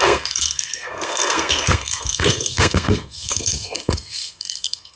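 Plastic K'nex rods and connectors clicking and rattling against each other as hands rummage through a pile of pieces, with a short rustle and then a run of sharper clacks about halfway through.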